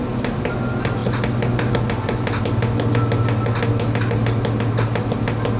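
Small tactile pushbutton clicking rapidly, several sharp clicks a second, as it is pressed and released over and over; each press counts the ammo counter down by one. A faint steady low hum runs underneath.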